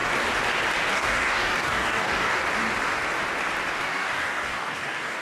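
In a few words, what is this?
applause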